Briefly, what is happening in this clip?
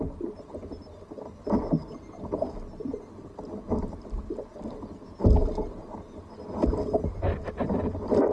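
Water sloshing and splashing irregularly against a fishing kayak, with scattered knocks on the hull.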